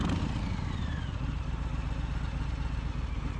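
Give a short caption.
2020 Harley-Davidson Street Bob's Milwaukee-Eight 107 V-twin, fitted with a Miller exhaust, idling just after a start.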